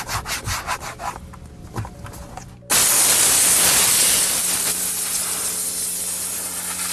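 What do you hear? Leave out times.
Handheld steam cleaner hissing in two blasts.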